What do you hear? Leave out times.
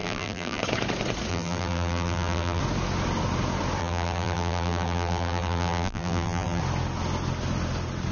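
Single-engine light airplane's propeller engine being started.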